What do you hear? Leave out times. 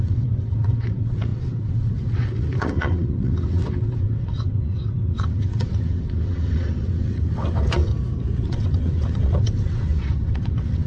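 Sharp metallic clinks and knocks as a Kawasaki Mule 3010's front CV axle shaft is worked and pushed out through the front hub and drum-brake backing plate.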